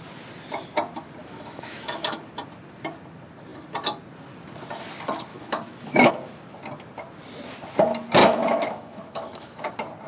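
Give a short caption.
Chainsaw-mounted TIMBERJIG being adjusted by hand, setting the cutting height: irregular metal clicks and knocks with some scraping.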